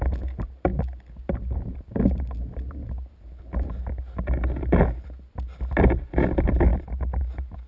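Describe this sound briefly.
Muffled sound from an action camera in a waterproof housing moving in the water under the ice.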